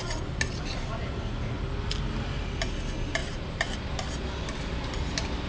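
Metal spoon scraping and clinking against a plate as the last rice is scooped off it, a series of irregular clinks over a steady low background rumble.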